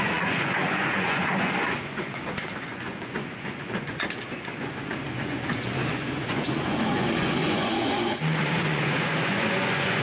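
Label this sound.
pestle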